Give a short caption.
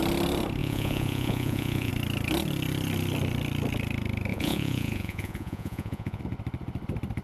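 Lifan 125cc pit bike's single-cylinder four-stroke engine revving, its pitch rising and dropping back several times, with two quieter spells at lower revs.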